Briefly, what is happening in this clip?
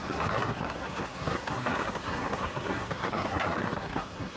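Wind rushing past the open window of a moving bus and buffeting the phone's microphone, over the bus's road noise. The rush rises and falls in constant gusts.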